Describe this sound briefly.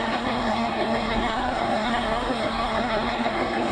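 Metal lathe running steadily while turning a brass gear blank down to diameter.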